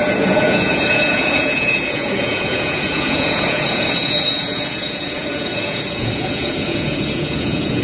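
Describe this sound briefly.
Freight train passing close by.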